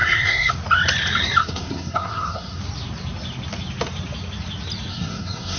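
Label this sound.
chicken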